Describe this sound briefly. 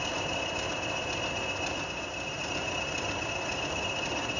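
Two Class 20 diesel locomotives running at the head of a train, with a steady high-pitched whistle over the engine sound.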